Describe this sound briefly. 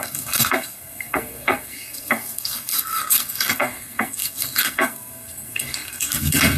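Kitchen knife scoring the skin of whole pargo (sea bream) on a ceramic plate: scattered short scrapes and clicks of the blade against the fish and the plate.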